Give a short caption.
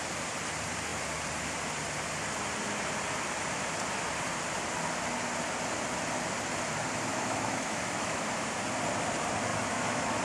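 Steady whirring of a camera drone's propellers as it climbs: an even rushing noise with a few faint steady tones.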